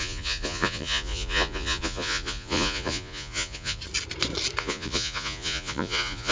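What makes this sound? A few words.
paper tearing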